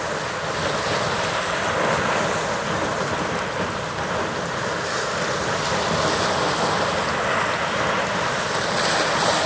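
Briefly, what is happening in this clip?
Wind buffeting the microphone over a steady wash of water, with a faint steady hum underneath.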